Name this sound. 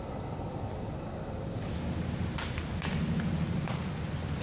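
forest ambience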